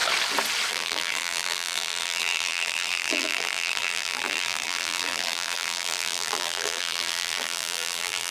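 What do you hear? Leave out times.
Hilsa fish steaks sizzling in hot oil in a non-stick frying pan, with scattered light clicks of a spatula against the pan as the fried pieces are lifted out.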